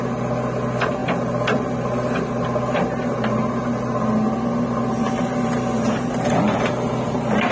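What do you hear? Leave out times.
JCB 3DX backhoe loader's diesel engine running steadily as it digs and loads soil, with several sharp knocks and thuds from the bucket and clods of earth landing in a trailer.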